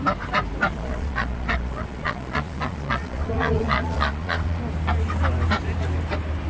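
Mallard ducks quacking in a run of short quacks, about three a second, over a low steady rumble.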